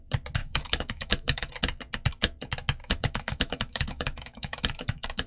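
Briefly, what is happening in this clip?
Continuous typing on a Redragon K685 mechanical keyboard with RD Red switches and DS OEM keycaps: a fast, dense run of keystroke clacks, broken by a few brief pauses.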